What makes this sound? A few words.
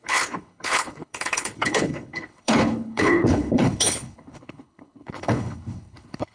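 ratchet wrench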